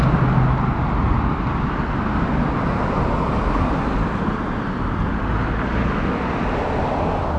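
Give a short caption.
Traffic on a city street: cars passing one after another, their tyre and engine noise swelling and fading over a steady roadway hum.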